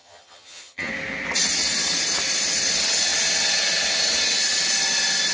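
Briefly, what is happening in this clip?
Electric arc welding on forged steel.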